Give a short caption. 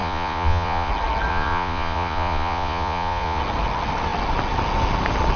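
Wind rushing over the microphone with tyre and road noise from a road bike rolling along asphalt, under a faint steady high whine.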